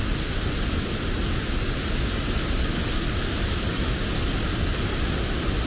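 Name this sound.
river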